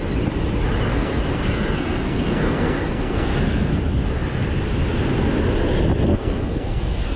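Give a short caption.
Wind buffeting the microphone over the steady wash of waves breaking in the surf.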